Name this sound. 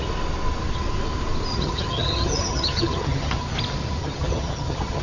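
bird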